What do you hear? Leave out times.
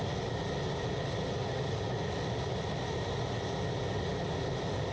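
Waste oil burner running at full fire: its blower fan and forced-air flame make a loud, steady rushing noise with a faint steady whine.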